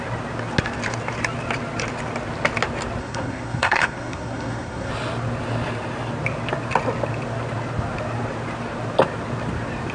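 Scattered sharp plastic clicks and taps from handling a hand-held remote control transmitter. The loudest are a quick cluster about three and a half seconds in and a single click near the end, over a faint low steady hum.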